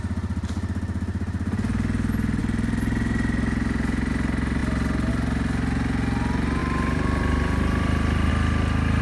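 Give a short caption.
Yamaha Grizzly ATV engine running.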